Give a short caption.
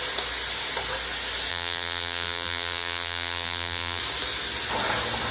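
Steak slices sizzling as they sear in butter in a frying pan, turned over with tongs.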